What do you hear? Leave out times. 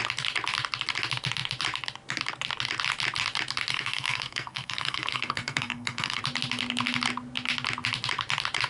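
Fast, continuous typing on an Angel65 mechanical keyboard with lubed and filmed DK Blueberry Swirls switches on a polypropylene plate and GMK Striker keycaps. The keystrokes come as a dense stream of sharp clacks, broken by a few brief pauses.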